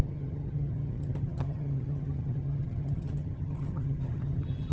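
A battery spot welder firing its copper probes onto nickel strip on a battery cell: two sharp snaps a third of a second apart, about one and a half seconds in, over a steady low rumble.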